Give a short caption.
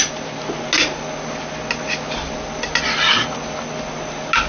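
Kitchen knife working on a wooden cutting board while filleting a pike conger: scattered light clicks and scrapes of the blade.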